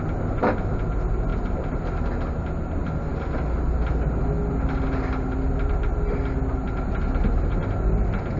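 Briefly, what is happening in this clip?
Irisbus Citelis CNG city bus heard from the cab while driving.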